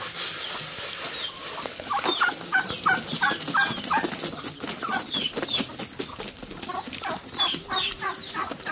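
Chickens clucking: a run of short calls repeated several times a second, starting about two seconds in.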